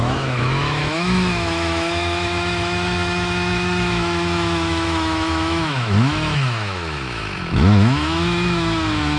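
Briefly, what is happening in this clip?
Two-stroke chainsaw cutting a mahogany tree.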